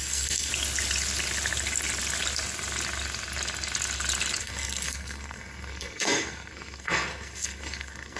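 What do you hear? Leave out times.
Chicken broth poured from a can into a hot skillet of sautéing vegetables, running and sizzling in the pan.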